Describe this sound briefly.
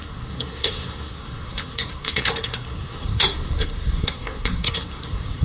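Irregular clusters of sharp clicks from the gazebo load-testing rig as the upward pull on the sand-anchored leg is raised.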